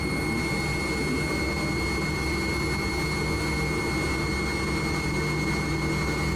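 Cabin noise of a McDonnell Douglas MD-90 taxiing: its rear-mounted IAE V2500 turbofan engines running steadily, a low rumble under a constant high whine.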